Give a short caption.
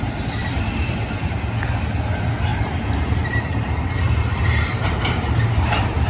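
Union Pacific double-stack intermodal freight train rolling across a railway overpass: a steady low rumble of container well cars on the rails.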